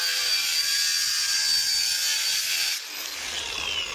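Milwaukee cordless angle grinder cutting a white finishing cover to length, its disc running with a steady high whine over a gritty hiss. About three seconds in the cut ends and the whine falls as the disc spins down.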